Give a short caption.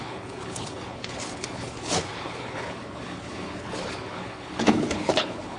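A few clicks and clunks of a loose steel floor plate being handled and lifted.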